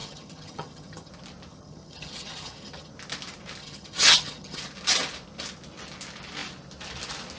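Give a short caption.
Clear plastic packaging bag crinkling and rustling as a knee support is pulled out and handled, in a string of short bursts.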